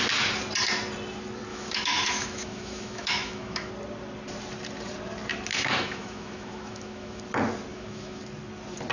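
Hands handling speaker wire and small capacitors at a subwoofer's terminals: a scattered series of short clicks, rustles and light knocks, over a faint steady hum.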